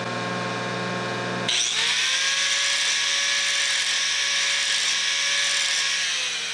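Small handheld angle grinder starting up about a second in and grinding a bevel onto the edge of a cast iron straight edge casting, then switched off and winding down near the end. The bevel is ground so the planer's cut won't tear out the edge. A steady machine hum runs underneath throughout.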